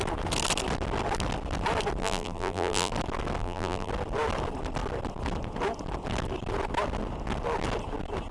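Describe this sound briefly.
Wind buffeting the microphone of a camera mounted on a moving motorcycle, a loud steady rush of air, with the motorcycle's running and road noise mixed in.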